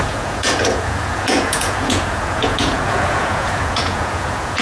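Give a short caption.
Sharp, irregular clicks of a torque wrench ratcheting and clicking off as the wheel hub bolts are tightened to an even torque.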